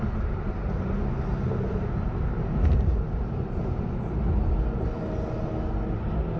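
Car engine and road noise heard inside the cabin while driving, a steady low rumble.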